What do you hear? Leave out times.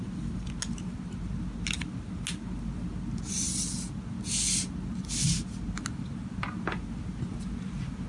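Paper cards handled and slid across a tabletop: a few sharp taps and clicks.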